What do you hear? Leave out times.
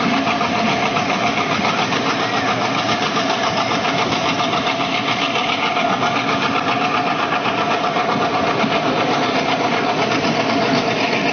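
Train running at speed, heard from on board: a steady rumble and rattle of the wheels and carriage with a steady drone underneath.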